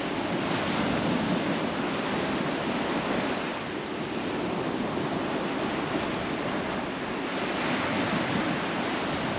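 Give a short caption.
Ocean waves washing in.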